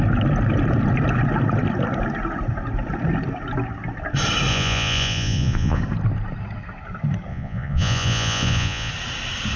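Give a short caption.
A scuba diver breathing underwater through a regulator: two long gushes of exhaled bubbles, and three sharp hisses of the regulator on the in-breaths in between.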